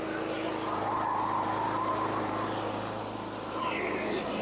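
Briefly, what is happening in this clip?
Single-cylinder overhead-valve engine of a 2000 Scotts walk-behind lawn mower (built by John Deere) running steadily.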